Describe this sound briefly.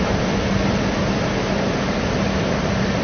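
Flood-swollen stream rushing through a rocky gap below a waterfall: a steady, even rush of water with a steady low hum under it.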